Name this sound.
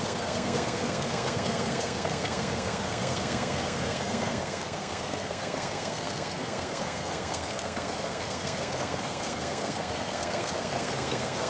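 rain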